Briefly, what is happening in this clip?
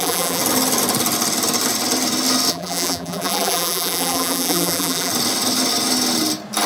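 Electric power tool running steadily while working wood.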